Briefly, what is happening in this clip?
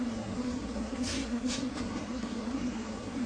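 A steady machine hum, like a running fan or air conditioner.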